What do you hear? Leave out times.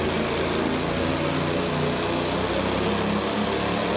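Small garden tractor engine running steadily under load as it pulls a weight-transfer sled.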